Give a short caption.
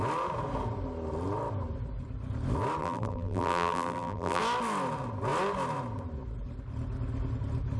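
Yamaha XJ600N's air-cooled inline-four idling through a Delkevic stainless exhaust with the baffle removed.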